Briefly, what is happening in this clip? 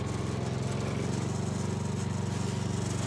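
Gravely garden tractor engine running steadily at working speed while the tractor pushes snow with its front plow blade.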